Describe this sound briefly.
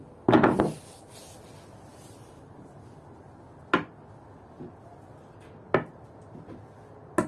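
A power tool on wood.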